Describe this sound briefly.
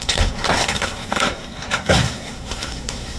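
Foil trading-card packs being handled and set down on a table mat.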